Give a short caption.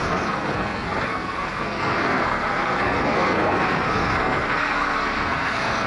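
CAT 14G motor grader running as it works its blade into a pile of crushed gravel, a steady engine-and-machine noise that swells and eases.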